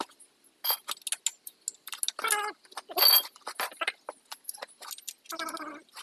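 A steel spanner clinking and ticking against the bolts of the exposed timing gears on a Perkins 4.236 diesel engine, with one sharp ringing clink about three seconds in.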